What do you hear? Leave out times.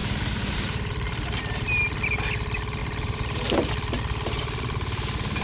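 Small motor driving a miniature belt-driven rice-hulling machine, running with a steady hum.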